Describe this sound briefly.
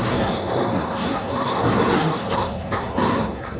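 Excavators working broken stone: diesel engines running under a continuous metallic clanking and hammering on rock.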